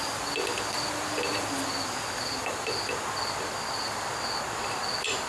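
Light metallic clicks of a wrench on a hydraulic hose fitting as it is tightened onto a backhoe's bucket curl cylinder, with one sharper click about five seconds in. Behind them a high-pitched chirp repeats steadily a few times a second.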